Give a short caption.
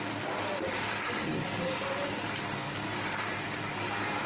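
Cubed potatoes and minced beef frying in a metal pot, sizzling steadily while the potatoes are browned in the oil.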